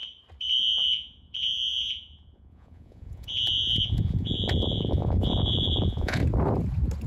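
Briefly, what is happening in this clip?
Wheelock Exceeder fire alarm horn sounding the temporal-3 evacuation pattern.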